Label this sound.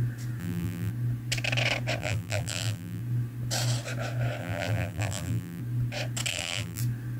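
marker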